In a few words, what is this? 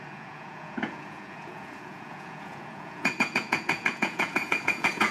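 hydraulic breaker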